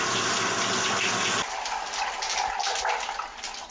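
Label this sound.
water tap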